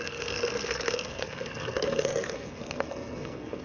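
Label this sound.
pouring liquid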